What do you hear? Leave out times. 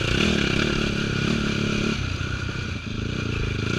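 2004 Yamaha YFZ450 quad's single-cylinder four-stroke engine running hard under way, its revs rising and falling again and again with throttle and gear changes.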